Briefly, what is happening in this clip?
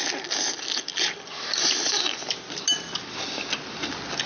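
Metal fork clinking and scraping against a bowl of noodles and greens, mixed with chewing.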